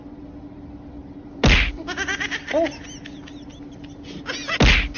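Two loud slaps about three seconds apart, each followed by a run of quick high chirps, over a steady low hum.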